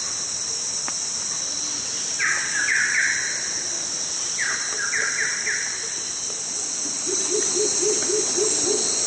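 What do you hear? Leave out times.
Rainforest ambience: a steady, high-pitched drone of insects.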